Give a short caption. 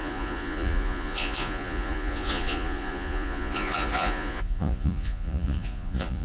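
Kitchen work sounds.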